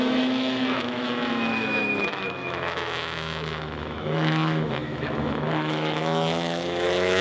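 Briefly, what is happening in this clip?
Historic front-engined sports-racing cars at full throttle.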